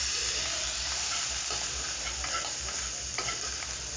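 Ground pork sizzling quietly in a wok while it is stirred with metal spoons, with a few light clicks and scrapes of the spoons against the pan.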